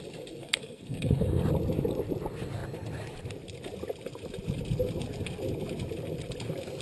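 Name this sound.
scuba bubbles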